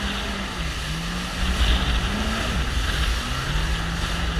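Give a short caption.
Jet ski engine running at speed, its pitch stepping up and down a little with the throttle, over the steady rush of spray and wind buffeting the microphone.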